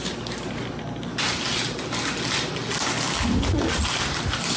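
Soft rustling and handling noise as a cardboard earring card is moved about right against the phone's microphone, with a brief faint vocal sound about three and a half seconds in.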